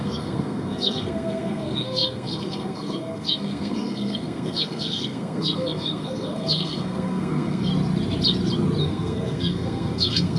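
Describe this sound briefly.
Small birds chirping.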